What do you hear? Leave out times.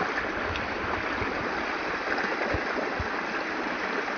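Shallow stream running over a rocky bed: a steady rush of flowing water. A few brief low bumps sound through it.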